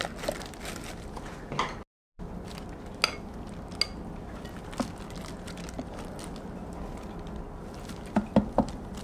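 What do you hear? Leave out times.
A disposable plastic glove crinkling as a hand handles sauce-coated chicken drumettes and moves them into an air fryer basket.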